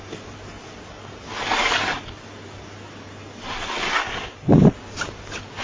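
A cat hissing in short bursts about every two seconds, with a single thump about four and a half seconds in.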